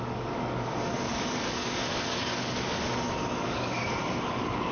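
Double-deck electric passenger train starting to depart, its equipment humming steadily. About a second in a loud hiss of air starts and fades over a few seconds, typical of the brakes releasing as the train moves off.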